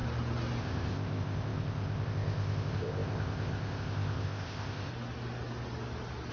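A steady low mechanical hum under an even hiss, swelling slightly midway.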